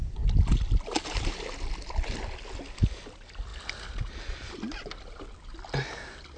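Hooked smallmouth bass thrashing and splashing at the water's surface beside the boat as it is grabbed by hand, in irregular bursts. A low rumble at the start and a single knock about three seconds in.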